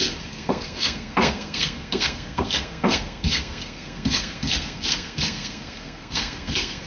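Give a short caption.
Kitchen knife slicing green onion on a wooden cutting board.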